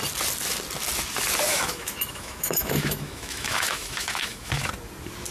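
Padded paper mailing envelope rustling and crinkling as it is opened by hand, followed by a few light clicks and knocks of handling as its contents are taken out.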